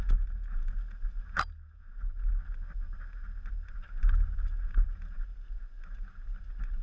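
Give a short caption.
Mountain bike rolling fast down a rough trail: wind buffets the microphone in a heavy rumble, over a steady hiss with scattered rattles and knocks from the bike.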